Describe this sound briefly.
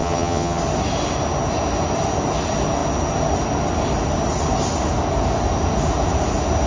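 Steady interior noise of an R68A subway car: an even rush with a constant high-pitched whine over it.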